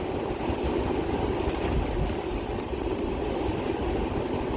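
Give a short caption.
Heavy rain pouring steadily on a paved street, a dense even hiss with a low rumble underneath.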